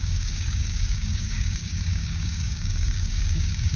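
Oil sizzling steadily in a frying pan as a whole mangrove jack fries with garlic cloves, over a steady low rumble.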